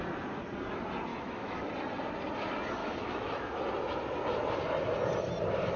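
Aircraft flying past low over the sea, its engine noise a steady, broad sound that slowly grows louder as it approaches.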